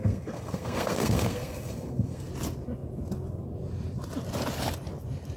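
A cabbage being cut from its stalk with a knife: leaves rustling and crunching, with one louder crunch about a second in.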